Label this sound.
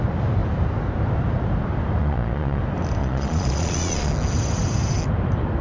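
fishing reel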